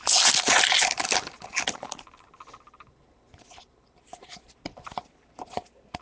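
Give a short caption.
A foil Pokémon booster pack torn open.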